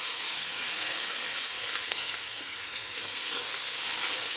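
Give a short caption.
Sliced onions sizzling steadily in hot oil in a steel wok, steaming just after a splash of water was added, while a slotted steel spoon stirs them.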